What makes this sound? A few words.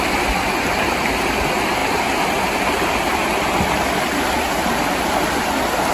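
stream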